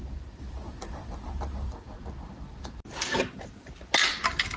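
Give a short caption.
Drawing pen and pencil strokes scratching faintly on sketchbook paper.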